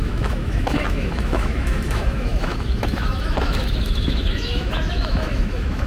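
Footsteps on a gravel path at a steady walking pace, about two steps a second, over a steady low rumble.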